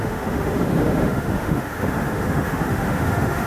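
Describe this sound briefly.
Electric motorcycle's axial-field DC motor drive whining as the bike rides.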